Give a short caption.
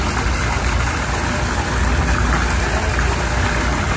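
Steady rain falling, with water running into the pool: an even, unbroken wash of water noise.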